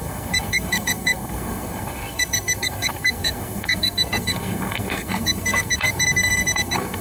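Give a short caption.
Handheld metal-detecting pinpointer beeping as it is probed through loose soil.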